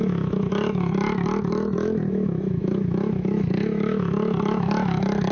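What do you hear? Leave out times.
Small motorcycle engine held at high revs with a steady drone while the bike is ridden in tight circles.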